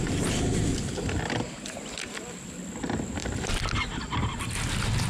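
Scattered sharp clicks and knocks from the boat and baitcasting tackle over a low, steady rumble, while a small bass is being reeled in.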